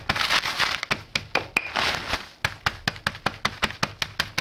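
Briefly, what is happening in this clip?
A wooden rolling pin pounding biscuits inside a plastic bag on a granite counter, crushing them to crumbs.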